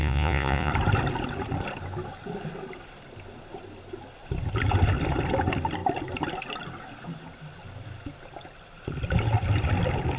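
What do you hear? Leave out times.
Scuba diver breathing through a regulator underwater: a short hiss on each inhale.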